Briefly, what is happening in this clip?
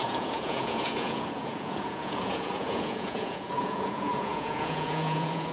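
Alexandria street tram passing close by, its wheels rumbling and clattering over the rails with a steady thin tone over the noise.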